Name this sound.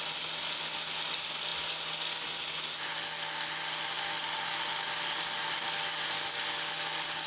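angle grinder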